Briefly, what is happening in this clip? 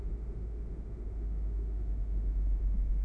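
A 2016 VW Golf GTI Performance's 2.0-litre turbocharged four-cylinder engine and road noise heard from inside the cabin while driving at town speeds.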